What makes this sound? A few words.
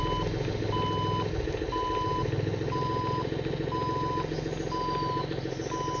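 reversing alarm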